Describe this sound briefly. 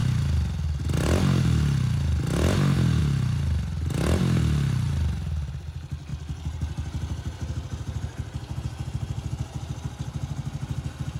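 2018 Honda Super Cub 125's single-cylinder four-stroke engine running through an aftermarket Yoshimura carbon muffler, idling steadily.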